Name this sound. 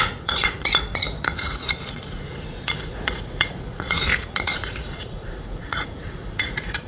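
spoon and bowl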